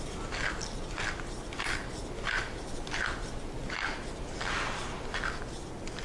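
Hand-twisted pepper mill grinding peppercorns: faint, regular crunchy rasps, about ten twists in a row, one every two-thirds of a second.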